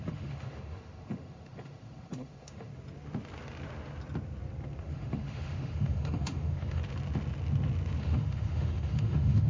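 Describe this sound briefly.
Heavy rain pounding on a car's roof and windshield, heard from inside the cabin, over a low, steady rumble of wind buffeting the car. A few sharp ticks of drops striking the glass come through.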